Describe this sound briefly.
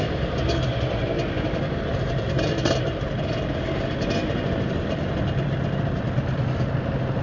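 Road traffic heard from a motorbike: a steady engine hum with cars and scooters running close by.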